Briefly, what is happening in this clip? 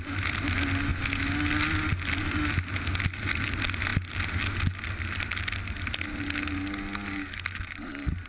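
Motocross dirt bike engine heard from an onboard camera, revving up and backing off several times as the rider goes through the gears, with a loud steady rushing noise over it from wind on the microphone.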